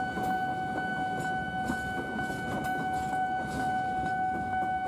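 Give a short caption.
Level-crossing warning alarm sounding one steady tone while a freight train of flat wagons clatters past.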